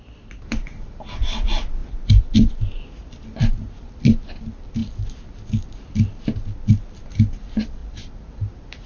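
Kitchen knife cutting through a sausage and knocking against a wooden cutting board: a string of irregular soft knocks and clicks, with a short scrape about one and a half seconds in.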